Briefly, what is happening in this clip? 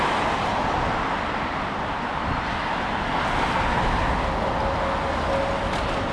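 Road traffic on a multi-lane city road: a steady rush of tyres and engines that swells several times as vehicles pass close by.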